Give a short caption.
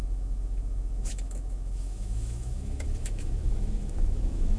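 Car heard from inside the cabin: a steady low engine hum while stopped.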